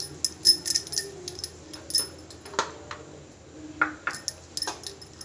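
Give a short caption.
Steel spoon spreading ghee over rolled-out paratha dough: light, irregular metallic clicks and scrapes as the spoon taps and slides on the dough and board.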